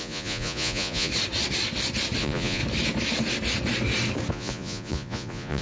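A hand wiping sanitizer across a tabletop in repeated rubbing strokes. There is a single sharp knock on the table about four seconds in.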